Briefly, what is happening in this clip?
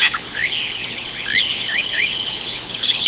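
Several wild birds calling and chattering at once, with trills and repeated sharp downward-sweeping calls.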